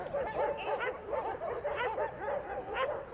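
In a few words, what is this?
dog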